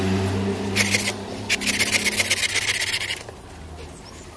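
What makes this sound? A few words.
knife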